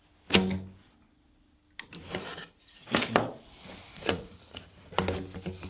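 Ribbed plastic vacuum hose being wrestled against a plastic spring clamp and a bench vise. A sharp knock comes near the start, then irregular scraping, rubbing and knocking of the corrugated hose and clamp.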